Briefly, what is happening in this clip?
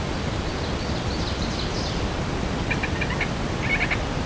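Wild turkey yelping.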